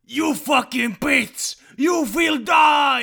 Speech > Solo speech
You fucking bitch you will die!
Recorded with Rode NT1-A
horror, human, male, man, movies, voice, yelling